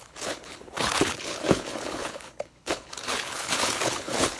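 Plastic bags holding slime crinkling and rustling as they are handled, with a few dull knocks.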